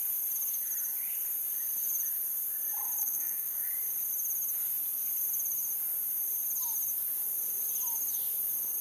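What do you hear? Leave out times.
Insects drone steadily and high.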